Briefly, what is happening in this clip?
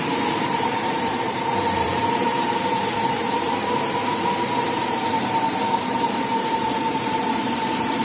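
Parquet floor machinery running steadily: the motors of a dust extractor and a rotary floor machine give a steady high whine with a wavering hum beneath it and a constant hiss.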